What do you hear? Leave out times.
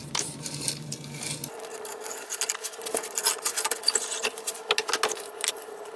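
Hand tools working plywood. First come quiet creaks and clicks of a brace and auger bit boring through the plywood.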